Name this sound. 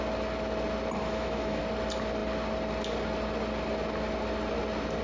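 room hum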